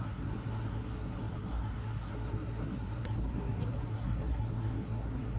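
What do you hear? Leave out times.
A steady, unbroken low mechanical rumble with a constant hum, with a few faint clicks over it.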